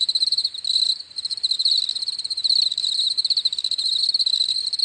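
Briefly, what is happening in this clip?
A chorus of European field crickets (Gryllus campestris) chirping continuously, a steady high-pitched pulsing trill from many insects at once.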